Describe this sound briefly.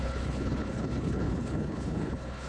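A motor running steadily, a low hum with a faint high whine held over it, with some wind noise on the microphone.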